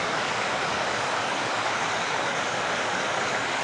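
River water rushing steadily over rocks in a small cascade of rapids.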